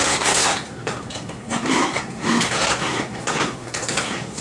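Plastic snack bag crinkling in irregular crackles as it is handled.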